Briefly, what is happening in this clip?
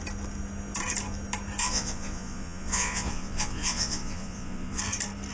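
Homemade Hipp-toggle pendulum clock movement running.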